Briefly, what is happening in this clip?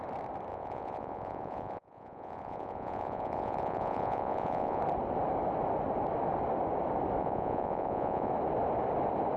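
Steady wind rush and road noise of a Yamaha M-Slaz motorcycle ridden at speed, heard from a camera mounted on the bike.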